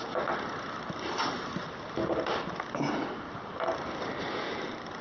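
A handful of faint, scattered clicks and light taps as hands handle rubber engine oil seals and set them down on a wooden desk.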